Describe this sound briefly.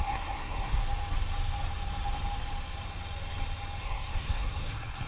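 Motorcycle on the move at a steady pace: the engine is running and wind rumbles on the microphone, with a steady thin whine over the top.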